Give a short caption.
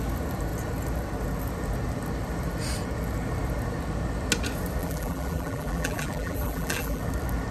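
Food sizzling steadily on a tabletop barbecue grill, with scattered light clicks of utensils.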